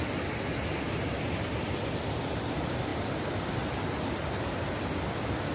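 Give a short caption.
Steady rush of water over the rock cascades and rapids of Hundru Falls, an even hiss that does not change.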